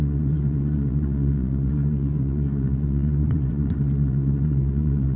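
Airliner cabin noise in flight: a steady, low rumble of jet engines and rushing air, heard from a window seat by the wing.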